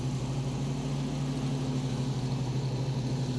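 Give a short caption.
Stand-on commercial lawn mower's engine running steadily at constant speed while the mower is driven along.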